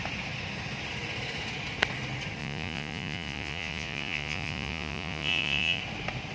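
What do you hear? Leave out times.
Road traffic noise from inside a moving car.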